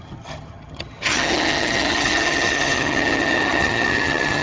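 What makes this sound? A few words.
cordless drill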